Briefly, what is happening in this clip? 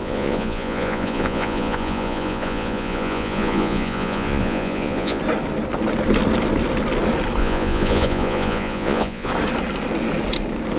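Wind buffeting the microphone of a helmet-mounted action camera, mixed with mountain bike tyres rolling over a dirt trail: a steady rush that grows louder through the ride.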